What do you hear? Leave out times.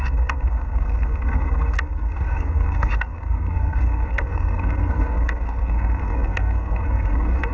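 Wind buffeting a bicycle-mounted action camera's microphone, with a steady low rumble of tyres rolling on a paved trail and scattered sharp clicks and rattles.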